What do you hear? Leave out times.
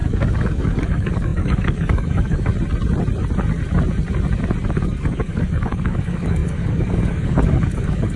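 Wind buffeting the microphone at the open window of a moving vehicle, a dense steady rumble mixed with road and engine noise.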